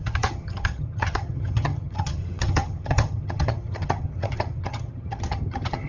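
Corded handheld electric chiropractic adjusting instrument tapping on the neck and upper back, giving sharp percussive clicks several times half a second in short irregular runs.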